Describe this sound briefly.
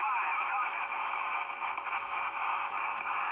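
Marko CB-747 CB radio's speaker playing faint, garbled voices from distant stations buried in steady hiss, the sound thin and narrow.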